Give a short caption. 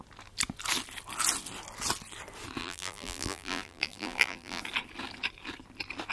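A person biting and chewing crispy breaded chicken schnitzel close to the microphone: irregular crisp crunches, with several louder spells of biting.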